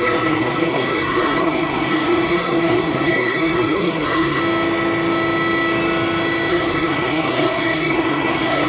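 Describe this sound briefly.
Articulating boom lift's hydraulic power unit running as the platform is raised and swung: a steady machine hum with one strong constant tone.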